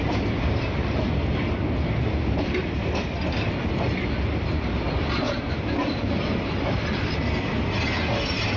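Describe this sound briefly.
Passenger train running across a steel truss railway bridge: a steady wheel rumble with rapid clickety-clack of wheels over the rail joints.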